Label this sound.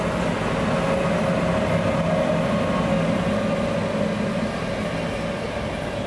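train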